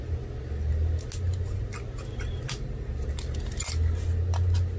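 Small, sharp metallic clicks and ticks of a precision screwdriver driving and seating tiny screws in the metal plate on the back of an iPhone 8 replacement screen. About eight scattered clicks, the loudest a little before four seconds in, over a low handling rumble.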